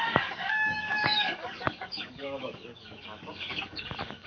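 A flock of gamefowl chickens clucking and calling, with a loud drawn-out call held for the first second and a half, then many short clucks and two sharp clicks.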